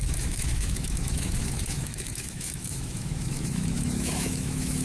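Wind rumbling on the microphone, with a crackling hiss over it and a faint low hum that comes in about four seconds in.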